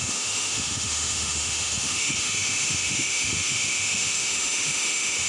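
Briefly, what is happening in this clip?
CNC turning centre rough-turning the outside diameter of a spinning workpiece under flood coolant: a steady machine run with a high whine from the spindle and cut over a rough low rumble, unbroken throughout.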